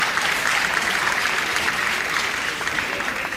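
Audience applauding, a dense patter of clapping that slowly dies down.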